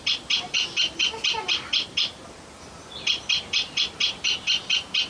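Recorded great spotted woodpecker call played from a bird soft toy's small built-in speaker: a fast, even series of sharp high notes, about four a second, in two runs with a pause of about a second between.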